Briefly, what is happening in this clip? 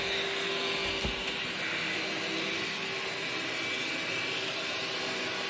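Workhorse upright vacuum cleaner running steadily while being pushed over carpet, a constant motor hum with airflow hiss.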